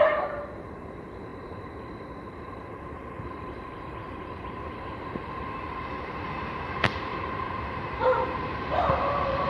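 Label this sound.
freight train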